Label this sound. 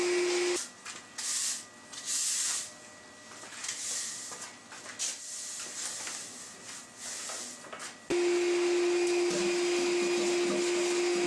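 vacuum cleaner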